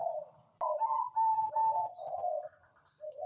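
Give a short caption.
Zebra dove (perkutut) cooing.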